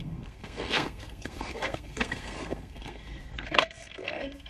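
Handling noise: fabric rustling and scraping from a jacket and bag being moved about on a car seat, with a sharp click about three and a half seconds in.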